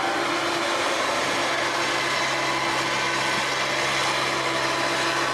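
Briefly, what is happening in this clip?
Komatsu PC160 excavator's diesel engine and hydraulics working as the boom lifts a loaded bucket out of the pit and the machine swings.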